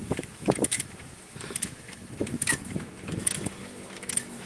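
Irregular metallic clinks and knocks of tools and a long handle working against a seized Toyota 2C diesel engine as it is forced by hand. The engine is very stiff and barely turns.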